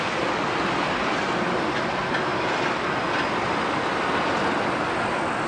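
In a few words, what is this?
truck traffic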